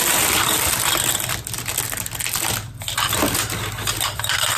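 Packaging crinkling and rustling as it is handled, dense for the first second and a half, then lighter scattered crackles with a cluster of sharper crinkles near the end.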